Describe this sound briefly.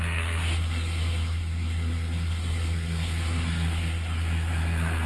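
Electric RC helicopter (Tarot 500) heard from its onboard camera: motor, gears and main rotor humming at a steady pitch, with a rushing of air that swells and fades as it manoeuvres.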